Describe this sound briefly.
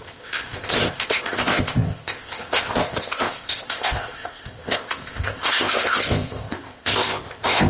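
A cat's claws scrabbling, bumping and knocking against a wooden kitchen cabinet door and a microwave as it climbs into the cabinet.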